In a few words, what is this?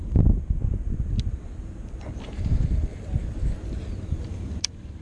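wind noise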